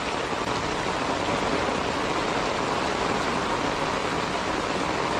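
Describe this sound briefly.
Heavy rain falling steadily on a flooded road, a dense even hiss of drops on standing water.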